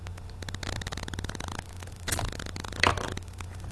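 Sealed trading-card packs and their cardboard box being handled and shuffled: a steady crinkling and rustling of the wrappers, with two louder scrapes a little after two seconds and about three seconds in.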